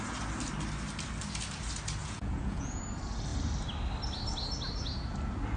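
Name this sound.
bird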